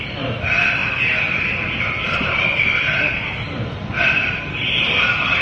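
A man's voice coming through a mobile phone's earpiece speaker, picked up by a microphone held against the phone: thin and tinny, squeezed into a narrow band, the words hard to make out.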